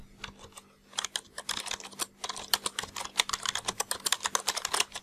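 Typing on a computer keyboard: a quick run of keystroke clicks that starts about a second in and goes on for several seconds.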